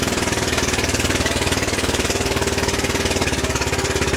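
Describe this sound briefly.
Engine of a wooden outrigger passenger boat (bangka) running steadily, an even, loud drone heard from on board.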